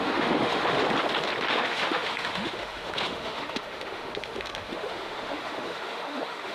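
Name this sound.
river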